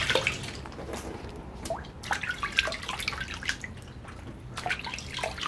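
Hands being rinsed in a plastic bucket of water: irregular splashes and drips as water runs off the fingers back into the bucket, washing off soap and diesel soot.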